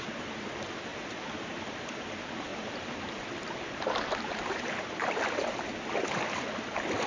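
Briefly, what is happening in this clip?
A stream running steadily.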